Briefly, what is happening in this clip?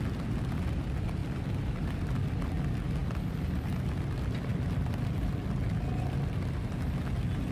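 City traffic rumbling steadily in the rain, a deep continuous drone of passing vehicles under an even hiss of rain and wet road.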